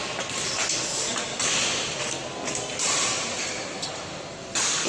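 Badminton rally: sharp racket-on-shuttlecock hits echoing in a large hall, several light ones in the first second and a half and a louder one near the end.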